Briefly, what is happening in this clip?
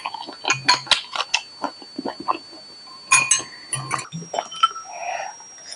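Metal fork and spoon clicking and clinking against a glass bowl and ceramic plates in clusters, with close-miked chewing and mouth sounds in the gaps.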